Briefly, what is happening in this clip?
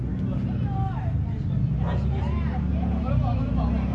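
Crowd talking in the street over a steady low engine rumble, from a motorcycle tricycle running among the people.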